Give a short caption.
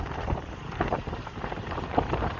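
Wind buffeting the microphone.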